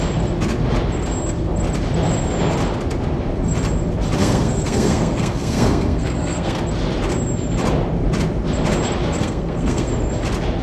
Punta Arenas, Región de Magallanes y de la Antártica Chilena, Chile - storm log - seaweed drying process 02
Seaweed drying process, wind = thunderstorm
"The Natural History Museum of Río Seco is located 13.5 km north (av. Juan Williams) of the city of Punta Arenas, in the rural sector of Río Seco, within the facilities of Algina SA; a seaweed drying Company, which have kindly authorized the use of several of their spaces for cultural purposes, as long as they do not interfere with the output of the Company. These facilities were built largely between 1903 and 1905, by the The South America Export Syndicate Lta. firm."